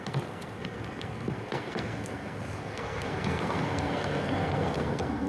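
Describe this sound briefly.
Precision screwdriver backing small screws out of a phone's midframe.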